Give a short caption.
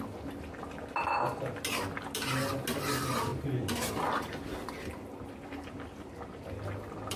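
Spatula knocking and scraping against a plate and a metal karahi as pieces of fried hilsa are lifted off the plate and eased into a simmering curry. Scattered clinks come throughout.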